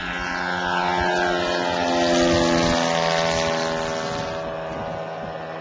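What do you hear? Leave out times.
Engine of a SeaGull Decathlon radio-controlled model airplane opening up for takeoff and running hard in flight.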